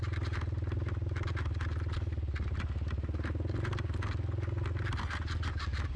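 CrossFire motorcycle engine running steadily while riding off-road, loud, with a dense rapid clatter and scraping over it.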